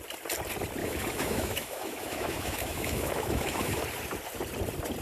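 Wind buffeting the microphone over waves lapping at a small wooden fishing boat on choppy sea, with a few short clicks about half a second in.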